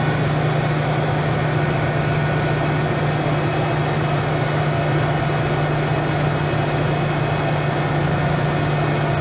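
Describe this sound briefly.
GE H80 turboprop engine of a de Havilland Turbine Otter floatplane running at low power while taxiing on the water, heard from inside the cockpit: a steady drone with a strong low hum.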